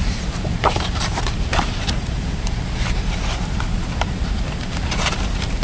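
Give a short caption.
Hands handling a CD's printed card jacket and black cardboard sleeve: scattered soft rustles and small clicks of card sliding and flexing.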